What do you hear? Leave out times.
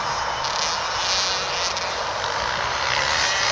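Small 65cc two-stroke motocross bikes, Kawasaki KX65s, heard from across the field, revving up and down as they ride the dirt track, over a steady background rush.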